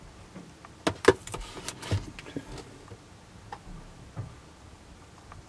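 Handling noise: several sharp knocks and a short scrape as an iPad is set down into its cardboard box tray, followed by a couple of fainter taps.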